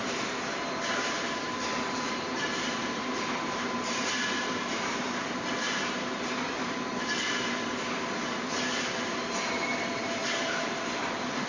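Automatic roll mesh wire welding machine (DP-FP-2500B) running: a continuous mechanical clatter over a steady hum, with a louder surge about every second and a half as each welding and mesh-pulling cycle comes round.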